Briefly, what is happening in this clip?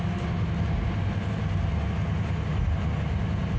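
Inside the cabin of a Scania K310IB coach under way: the rear-mounted diesel engine and road noise run steadily.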